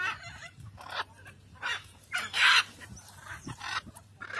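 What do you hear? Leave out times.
Flock of blue-and-yellow macaws squawking.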